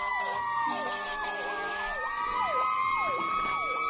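Several fire engine sirens sounding at once. One holds a steady high wail that drifts slowly in pitch, while another sweeps quickly downward over and over, about twice a second, and a lower horn-like tone comes in briefly.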